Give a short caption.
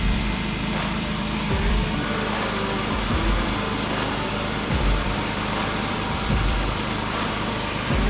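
Portable band sawmill's gasoline engine running steadily under load as a new band blade cuts through a log.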